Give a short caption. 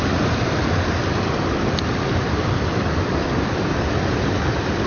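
Shallow river riffle rushing steadily, the water churning close to the microphone.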